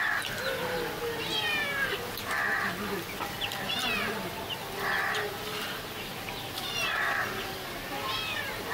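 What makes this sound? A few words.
animal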